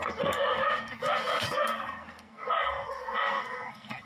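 A dog barking, about four separate barks spread over a few seconds, with a few faint clicks between them.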